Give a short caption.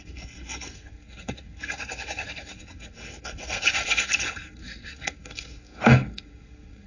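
Paper and card being handled and rubbed on a work surface in a few short spells, as a paper strip is glued.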